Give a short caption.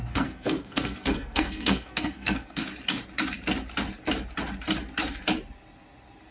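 Xiaomi CyberDog 2 quadruped robot walking on a tile floor.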